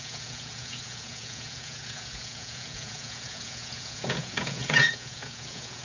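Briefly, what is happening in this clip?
Flour-dredged chicken fried steaks frying in hot shortening in a cast iron skillet, a steady sizzle.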